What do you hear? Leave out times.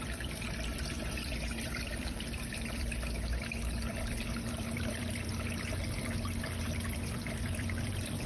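Small garden stream trickling steadily over stones into a little pool.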